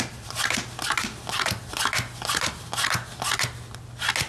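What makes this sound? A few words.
playing cards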